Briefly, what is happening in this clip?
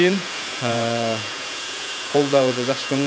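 Electric hair clippers running with a steady high hum, with a voice over them.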